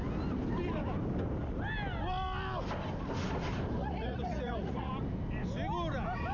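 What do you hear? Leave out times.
Heavy wind rush on the microphone of a moving roller coaster, steady and loud throughout. Over it, riders let out repeated screams and whoops that rise and fall in pitch.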